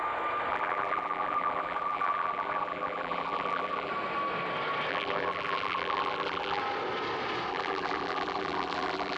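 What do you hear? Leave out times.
Boeing 777-300 airliner's twin turbofan engines at takeoff thrust as it climbs out past overhead.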